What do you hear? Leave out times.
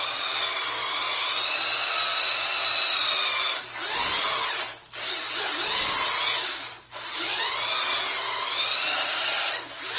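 Electric RC truck's Titan motor and drivetrain whining at high revs as it spins donuts through shallow water on pavement.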